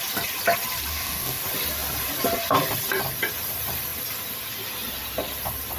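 Sliced onions sizzling in hot oil in a pot, stirred with a ladle that scrapes and knocks against the pot a few times, most sharply a little under two and a half seconds in.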